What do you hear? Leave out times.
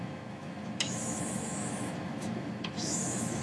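Chalk drawing long straight lines on a blackboard.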